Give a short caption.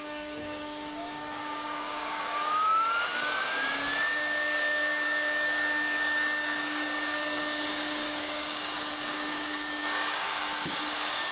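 CNC drilling and milling center for furniture panels running: a steady, loud machine whine with hiss as the head works the board.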